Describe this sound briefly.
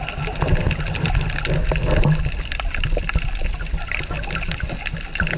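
Underwater ambience picked up through a submerged camera's housing: a steady low rumble of moving water with scattered clicks and crackles.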